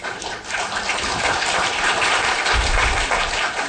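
Light audience applause that swells and fades over about three seconds as the poem ends, heard at a distance, with a brief low thump about three seconds in.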